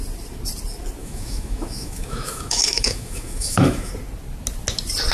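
Stanley 12-in-1 multi-tool's steel pliers jaws clicking and scraping on a screw in a wooden block as they try to grip it and slip. There are a few faint clicks and scrapes, the sharpest about three and a half seconds in.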